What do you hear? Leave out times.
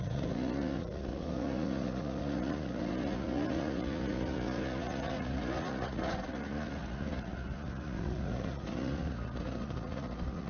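KTM 990's V-twin engine under way on a dirt trail, its pitch rising and falling several times as the throttle is opened and closed.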